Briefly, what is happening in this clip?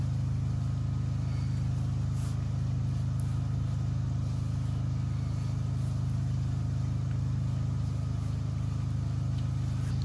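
Steady low hum throughout.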